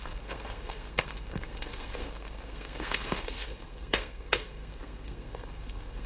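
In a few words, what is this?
rustling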